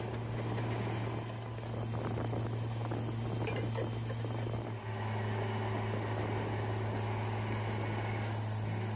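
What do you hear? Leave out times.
Truck-mounted borewell drilling rig running at a steady, unbroken drone while drilling.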